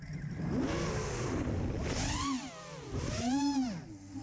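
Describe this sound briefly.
FPV quadcopter's brushless motors and propellers whining, recorded from the camera on the quad itself. The pitch swoops up and down with the throttle.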